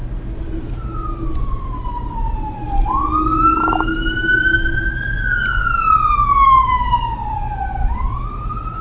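An emergency vehicle siren wailing, its pitch sliding slowly up and down in long sweeps of a few seconds each, over a low steady hum.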